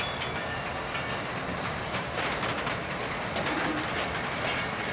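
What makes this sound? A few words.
train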